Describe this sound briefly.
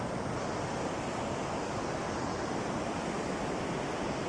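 Lower Gooseberry Falls pouring: a steady, even rush of falling water that holds unchanged throughout.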